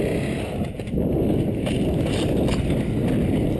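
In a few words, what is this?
dirt bike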